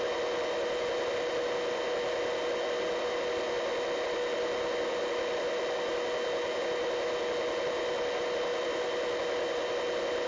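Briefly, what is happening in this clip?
Helicopter cabin noise in flight: a loud, steady drone with several constant whining tones, unchanging throughout.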